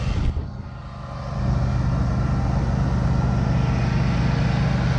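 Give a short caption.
Commercial mower engines running steadily at a constant speed, close by.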